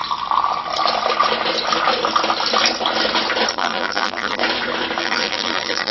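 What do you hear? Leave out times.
Mint tea poured from a silver Moroccan teapot held high, a thin stream splashing into a small tea glass.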